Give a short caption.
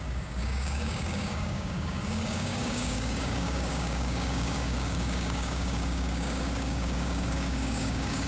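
John Deere 9680i combine harvester running with a steady engine hum.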